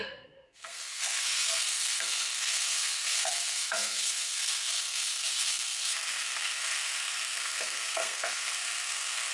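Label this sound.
frying food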